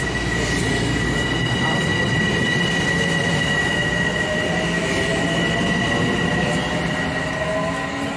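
Metro-North M7A electric multiple-unit train pulling out of a station, its cars rumbling past with a high, steady whine from the electric propulsion. A lower whine slowly rises in pitch as it gathers speed, and the sound fades near the end as the rear car moves away.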